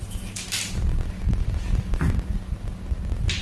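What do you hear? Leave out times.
Hands rustling fabric and a tape measure on a wooden table, with a few short scratchy handling noises.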